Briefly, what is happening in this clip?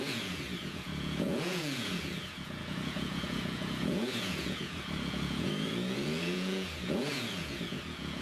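Triumph Tiger 1050's inline three-cylinder engine starting for the first time through a newly fitted Arrow exhaust.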